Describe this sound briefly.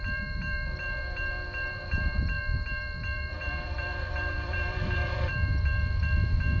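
Level-crossing warning bells ringing steadily, with wind gusting on the microphone.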